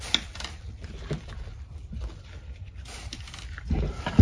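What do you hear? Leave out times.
Scattered metallic clicks and clinks of a wrench and small parts while the 10 mm nut is taken off the main terminal of a Porsche 914 alternator; about a dozen sharp taps at uneven intervals.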